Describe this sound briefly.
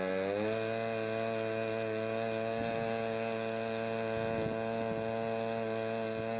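US Engine 42cc single-cylinder two-stroke gas engine on a model airplane, spinning an 18x8-10 propeller on a ground run while its tuning is adjusted.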